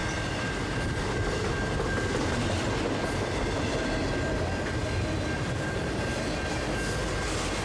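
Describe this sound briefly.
Intermodal freight train of semi-trailers on flatcars rolling past: a steady, loud rumble of wheels on rail with clicking over the rail joints and a thin, steady high-pitched squeal over it.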